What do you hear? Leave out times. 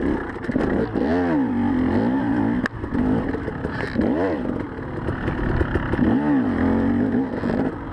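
KTM enduro dirt bike engine being ridden hard, its pitch rising and falling continually with the throttle, with short knocks and rattles from the bike over rough ground.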